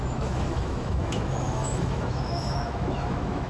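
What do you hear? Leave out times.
Euro 3 diesel engine of an Alexander Dennis Enviro500 double-decker bus idling with a steady low rumble, heard from inside the lower deck, as the bus stands and its front door mechanism opens.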